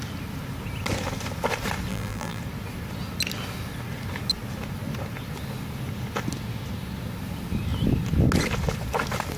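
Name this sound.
baseball mitt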